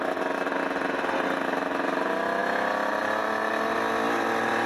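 Kawasaki KX 125 two-stroke dirt bike engine, a 1994 model fitted with an FMF Gold Series exhaust, running under way at a fairly steady engine speed.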